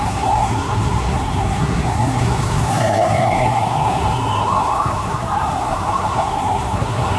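Fire truck sirens. Steady siren tones at first; from about two and a half seconds in, one siren wails up in pitch and falls back while another runs a fast, rapidly repeating warble. A low engine and traffic rumble runs underneath.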